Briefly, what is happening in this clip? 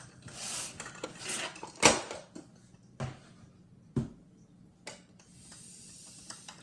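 Small objects being handled and set down: an irregular run of clicks, taps and light clatter.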